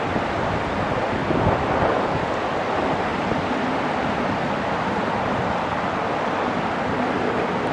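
Fountain-type geyser spouting, a steady splashing hiss of water and steam, with a brief gust of wind on the microphone about one and a half seconds in.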